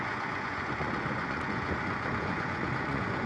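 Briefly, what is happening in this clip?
A vehicle engine running steadily.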